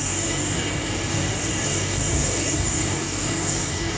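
Pen-style rotary tattoo machine running with a steady, even hum as its needle works into the skin.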